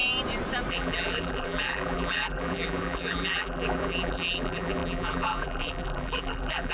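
A woman talking over the steady low rumble of road and engine noise inside a moving car.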